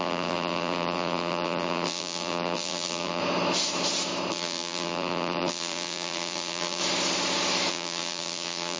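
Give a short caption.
Compressed-air paint spray gun spraying paint: a steady hiss that breaks off briefly several times as the trigger is let go, over a steady hum.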